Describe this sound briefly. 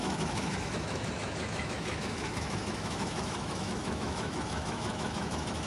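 Farm tractor engine running steadily close by, together with the rattle of forage wagon and silage bagger machinery working.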